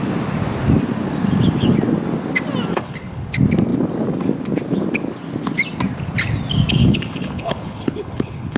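Wind buffeting the microphone with an uneven low rumble, broken by scattered sharp ticks and knocks from tennis play.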